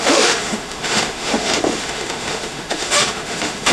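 Zipper and fabric rustle of a gym duffel bag's shoe pocket being opened by hand: a few short scraping rustles, the loudest about half a second in.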